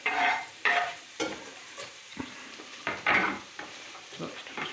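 Chopped onions sizzling in hot oil in a frying pan, while a wooden spoon stirs spaghetti in a steel pot of boiling water in a series of uneven strokes.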